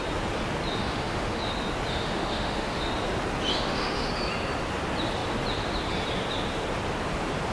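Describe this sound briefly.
Steady rush of a rainforest stream.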